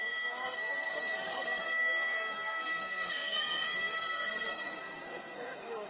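A horn held as one long, steady note for nearly six seconds, cutting off shortly before the end, over the chatter of a stadium crowd.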